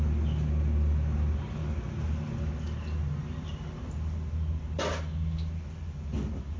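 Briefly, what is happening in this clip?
Puris deep-frying in a kadai of hot oil.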